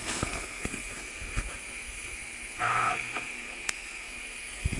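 CNC mill's servo-driven ballscrew axis making one short, half-second stepping move about two and a half seconds in, over the machine's steady high-pitched hum, with scattered clicks and a few sharp knocks near the end. The sound cuts off abruptly just before the end.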